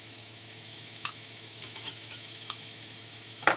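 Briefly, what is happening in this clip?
Chicken tenderloins sizzling as they fry in hot butter and oil in a cast-iron skillet.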